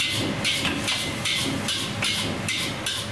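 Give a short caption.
Metal ladle and spatula clanking and scraping against a large steel wok while fried rice is stir-fried, over a steady kitchen hum.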